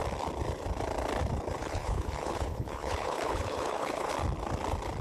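Twin-engine turbine helicopter hovering close to the ground: steady loud engine and rotor noise over a fast low pulsing from the blades.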